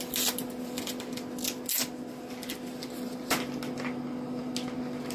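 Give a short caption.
Gift packaging being cut and handled as it is opened: scattered crinkles, rustles and sharp clicks.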